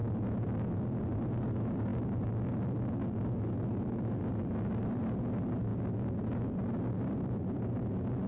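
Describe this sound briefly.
Steady, loud rush of wind and rolling noise on the microphone of a camera riding on a mountain bike along a paved road, with a steady low drone underneath.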